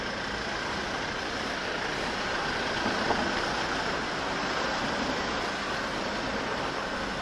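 Road traffic on a city street, with a small truck driving past; the traffic noise swells slightly in the middle, and a single brief knock is heard a little over three seconds in.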